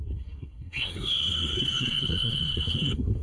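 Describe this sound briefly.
A whistle blown in eight long, steady blasts with short gaps between them, each opening with a quick upward slide in pitch. It is a pigeon keeper's feeding call, bringing the returning young racing pigeons down into the loft.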